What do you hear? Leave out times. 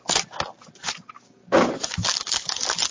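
Plastic shrink-wrap and foil wrapping of a trading-card box and pack being torn open and crumpled by hand: irregular crinkling and crackling rustles.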